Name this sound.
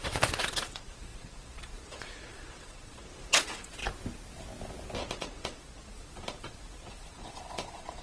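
foil packet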